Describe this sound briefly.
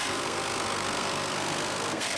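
Electrically driven six-barrel 7.62 mm minigun firing a long continuous burst, a solid dense roar of rounds.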